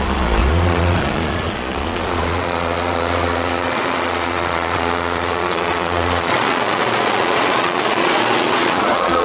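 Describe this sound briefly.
Diesel engine of a Tatra 8x8 truck-trial truck working under load, its note rising and falling as it crawls up and down steep sand slopes.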